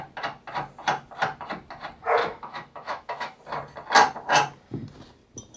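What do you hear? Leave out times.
Hex key turning out a treadmill's rear-roller tension bolt.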